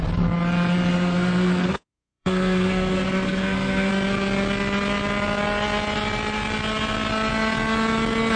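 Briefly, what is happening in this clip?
Supercharged 1.6-litre four-cylinder engine of a first-generation MINI Cooper S, heard from inside the cabin while driven hard at high revs. Its note climbs slowly, breaks at gear changes.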